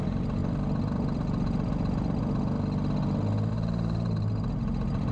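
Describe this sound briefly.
A large model airplane's piston engine starting: a few knocks.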